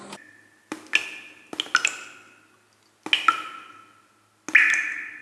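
Small shot glasses being knocked and set down on a wooden shelf, one after another: about five groups of sharp taps over five seconds, each followed by a brief glassy ring.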